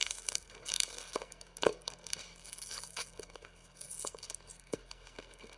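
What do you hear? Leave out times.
Snack packaging being torn open and crinkled by hand: irregular rustling with scattered sharp snaps and clicks.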